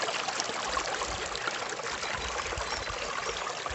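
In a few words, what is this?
flowing water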